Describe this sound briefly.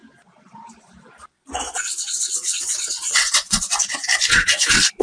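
Scrubbing and scraping on a rusty metal motorcycle part crusted with old coating.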